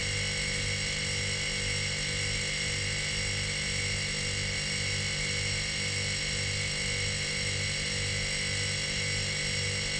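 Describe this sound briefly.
Old refrigerator running with its compressor on: a steady electrical hum and buzz with a slow, even throb in the low hum.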